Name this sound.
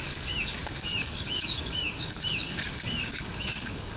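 bird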